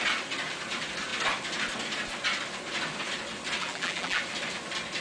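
Dachshunds on a running treadmill: a steady rustling noise with sharp, scratchy bursts about twice a second.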